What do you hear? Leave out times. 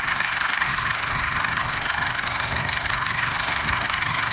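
Diesel engine idling steadily with its usual clatter, running while a decarbonizing cleaner is fed into it.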